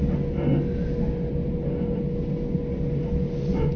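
Inside a moving electric commuter train: the steady rumble of the wheels on the track, with a constant hum.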